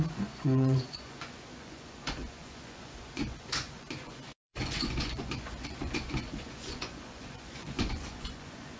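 Small clicks and taps of plastic and metal parts as a miniature equatorial telescope mount is handled and its counterweight rod and counterweight are fitted, with one sharper click about three and a half seconds in.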